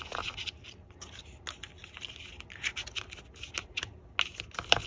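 Metal ball stylus pressing and stirring paper petals inside a clear plastic half-sphere mold, shaping them into a cup: irregular light scratches and clicks of paper and plastic rubbing.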